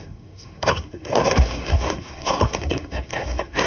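Paper cash envelopes rustling and flicking as fingers leaf through a tightly packed box of them and pull one out: irregular soft rustles and scrapes, busier from about a second in.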